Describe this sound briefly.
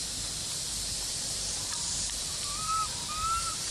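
Outdoor forest ambience.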